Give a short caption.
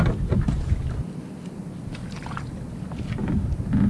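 Wind rumbling on the microphone and water against the kayak, with scattered knocks and rattles as fishing gear is handled and small bait fish are brought aboard.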